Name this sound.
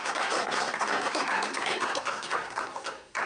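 audience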